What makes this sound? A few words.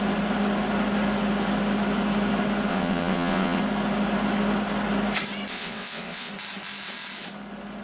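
machine hum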